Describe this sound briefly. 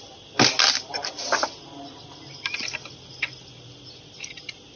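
Steady high-pitched insect chorus.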